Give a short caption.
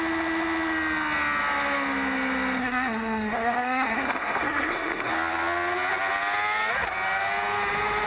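Race superbike's engine at racing speed, heard from the onboard camera, held at a high steady pitch for long stretches.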